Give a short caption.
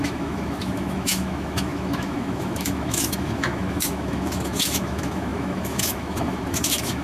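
Irregular crisp snaps and clicks of a knife cutting and trimming Chinese kale stalks by hand, over a steady low hum.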